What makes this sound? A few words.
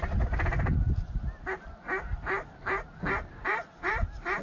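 goose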